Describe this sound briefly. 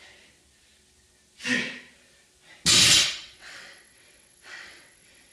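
A person breathing hard from exertion.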